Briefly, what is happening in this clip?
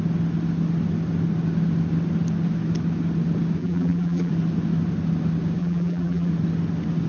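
Steady low room hum with an even drone, with a few faint ticks.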